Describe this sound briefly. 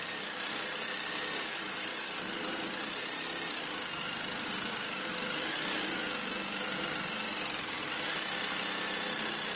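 Sawzall reciprocating saw cutting through metal on a go-kart frame, running steadily with a wavering pitch.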